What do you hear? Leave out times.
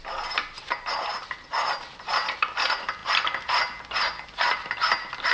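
Socket wrench ratcheting in quick runs of metallic clicks, with clinks of a large 46 mm socket and extension, as the big nut holding down the Mercedes M113 V8's oil filter housing is run down.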